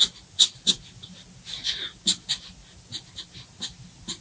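Thin pen drawing short strokes on paper: a series of quick, faint scratches as little whisker lines are flicked in one after another.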